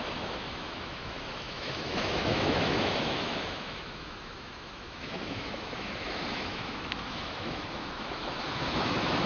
San Juan Playa, Alicante, Spain - (05) Waves at San Juan beach in Alicante
Binaural recording of waves at San Juan beach in Alicante.
recorded with Soundman OKM + Sony D100
posted by Katarzyna Trzeciak
3 November 2016, 13:29